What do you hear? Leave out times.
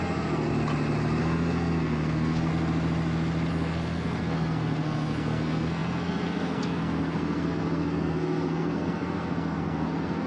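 Ford 8000 truck's Caterpillar diesel engine running steadily under a load of corn silage, heard from the cab, with a few light rattles.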